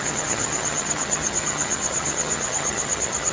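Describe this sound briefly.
Crickets trilling steadily in one continuous high-pitched band, over a low, even background rumble.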